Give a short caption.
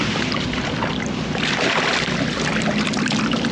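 Water splashing in several bursts as a hooked largemouth bass thrashes at the surface during the fight, over a steady low hum.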